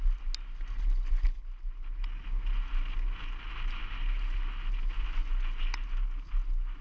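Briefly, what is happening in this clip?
Wind buffeting the microphone of a camera on a mountain bike riding down a rough dirt trail, with the rattle and scattered sharp knocks of the bike over the ground.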